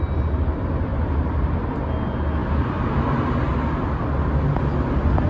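Steady low rumble of background noise, with no distinct event.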